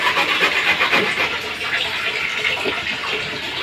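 Coconut flesh being grated by hand on a flat metal grater: quick, even rasping strokes that grow fainter a little past a second in and pick up again near the end.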